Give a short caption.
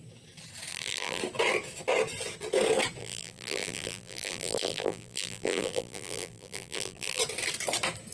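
Scissors cutting through a sheet of brown paper: a string of short, irregular snips.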